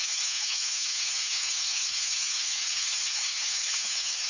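Spiny gourd, potato, onion and green chillies frying in hot oil in a kadai: a steady, loud sizzle of oil bubbling round the freshly added vegetables.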